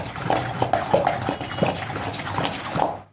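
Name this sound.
spoon stirring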